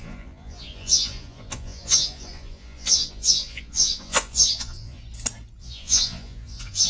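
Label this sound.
hand mixing food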